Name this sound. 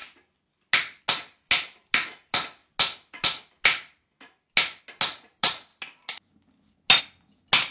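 hammer on anvil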